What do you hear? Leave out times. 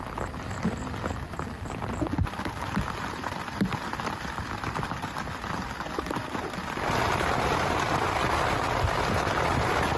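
Rain falling, a steady hiss with many single drops tapping on a surface.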